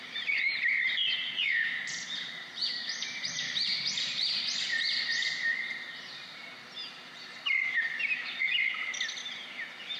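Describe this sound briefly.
A chorus of small birds chirping, many short high calls overlapping.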